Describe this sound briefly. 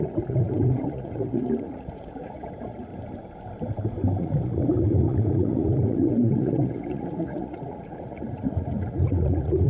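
Scuba regulator breathing heard underwater.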